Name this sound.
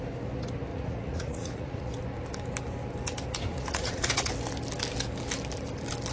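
plastic packaging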